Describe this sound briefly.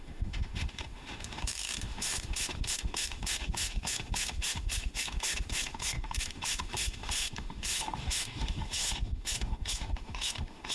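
Hand ratchet clicking in quick runs as it turns a steel cylinder stud into a Puch Maxi moped's aluminium crankcase.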